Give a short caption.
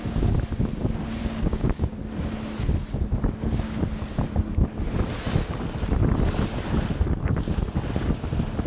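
Heavy wind buffeting the microphone of a camera on a bass boat running at speed over choppy water, with spray hissing and the hull hitting the waves in irregular low thumps.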